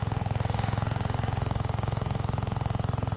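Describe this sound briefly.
Motorboat engine running steadily at a constant speed.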